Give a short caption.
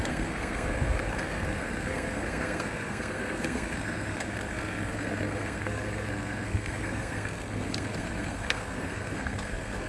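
Riding noise from a handlebar camera on a moving bicycle: steady wind rush on the microphone and tyre noise on pavement.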